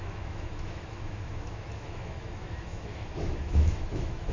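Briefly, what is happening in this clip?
City bus in motion.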